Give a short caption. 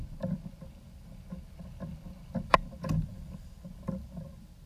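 Water lapping against a plastic fishing kayak's hull, with irregular knocks and clicks as a landed redfish and gear are handled on the deck.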